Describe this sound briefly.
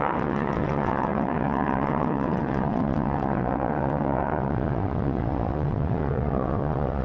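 Viva Aerobus Airbus A321's jet engines at takeoff thrust, a loud, steady roar as the airliner lifts off and climbs away.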